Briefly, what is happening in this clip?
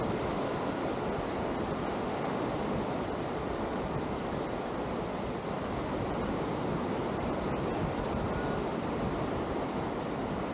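Atlantic surf washing onto a sandy beach, a steady rushing wash of waves.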